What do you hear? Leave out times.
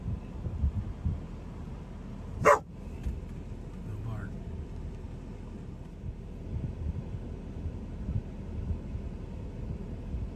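Steady low rumble of a vehicle idling, heard from inside its cab.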